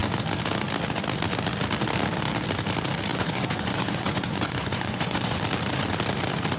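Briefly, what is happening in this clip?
Supercharged nitromethane top fuel dragster engine idling staged at the starting line, a fast, continuous crackle of sharp pops heard through the car's onboard camera microphone.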